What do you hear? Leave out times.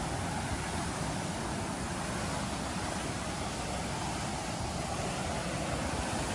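Water gushing uncontrolled from a fire hydrant knocked off by a vehicle: a loud, steady rush of high-pressure spray shooting up and falling back onto the pavement.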